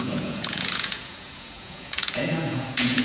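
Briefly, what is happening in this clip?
Ratchet torque wrench clicking in quick runs as it turns the cylinder-head stud nuts of a VR6 engine on the first 40 Nm tightening pass.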